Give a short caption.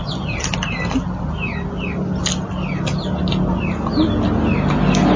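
Small birds chirping over and over in short, quick falling notes, with a few sharp clicks scattered among them and a steady low hum underneath.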